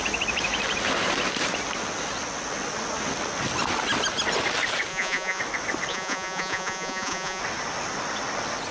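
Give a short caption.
Natural outdoor ambience: a steady high drone of insects.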